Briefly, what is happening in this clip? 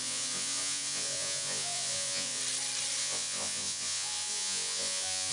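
Diced onion, carrot and celery root with starch sizzling as they fry in oil in a pot, stirred with a wooden spoon.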